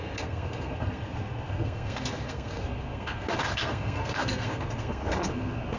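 Passenger train running at speed, heard from inside the carriage: a steady low rumble with irregular sharp knocks and clicks, the loudest a little under three and a half seconds in.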